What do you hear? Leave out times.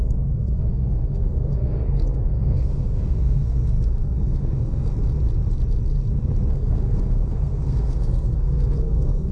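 Loud, steady wind rumble buffeting the microphone of a bicycle descending fast, mixed with the noise of tyres rolling on asphalt.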